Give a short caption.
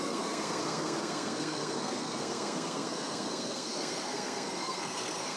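R68 subway train pulling into a station and braking to a stop: a steady rumble of wheels on rail with a high wheel squeal, slowly fading as it slows.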